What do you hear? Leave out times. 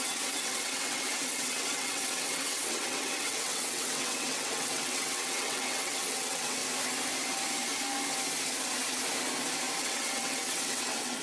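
Belt grinders running with an iron sword blade pressed against the abrasive belt: a steady grinding hiss over the motor's hum.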